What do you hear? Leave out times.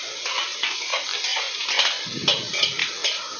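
Metal spatula stirring chicken pieces in spiced masala in a frying pan, with repeated short scrapes and taps against the pan over a sizzle of frying: the chicken is being dry-fried in its spices.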